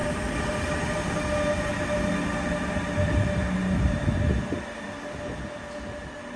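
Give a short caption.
Electric passenger train of double-deck coaches with an EU47 electric locomotive rolling past on the rails, a dense rumble of wheels and bogies under a steady high electric whine.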